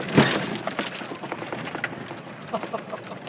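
A small vehicle rolling slowly over a rough dirt path, crackling and rattling, with one sharp knock about two-thirds of half a second in and scattered small clicks after it.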